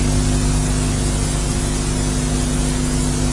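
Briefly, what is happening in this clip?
Steady hiss with a low, even hum beneath it, unchanging throughout.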